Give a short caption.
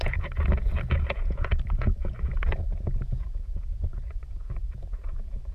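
Lake water sloshing and splashing around a waterproof action camera held at the surface and dipped under, with a constant low rumble and many short, irregular splashes.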